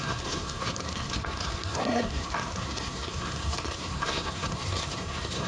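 A herd of goats walking past on a dirt track, hooves ticking faintly, with a single short goat bleat about two seconds in. A sharp click comes just before the bleat.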